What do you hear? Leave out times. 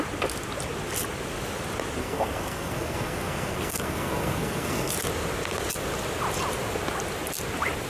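Steady outdoor background hiss by the water's edge.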